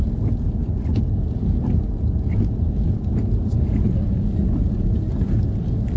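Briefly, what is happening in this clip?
Steady low rumble of a moving vehicle's engine and tyres heard from inside the cabin.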